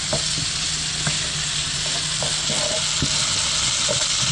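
Diced onion and red bell pepper sizzling in oil in a pan over high heat as they soften, with a wooden spoon scraping and knocking against the pan at irregular moments as they are stirred.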